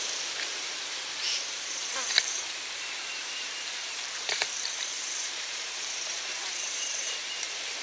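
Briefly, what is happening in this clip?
Giraffe browsing close-up on acacia: rustling foliage with scattered sharp clicks.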